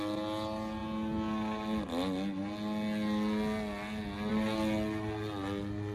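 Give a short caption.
Propeller engine of an aerobatic RC model plane in flight, revving up and down over and over as the throttle is worked through the manoeuvres.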